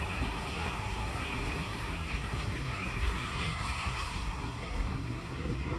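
Railway passenger coaches rolling past below, their wheels making a steady rumble on the track.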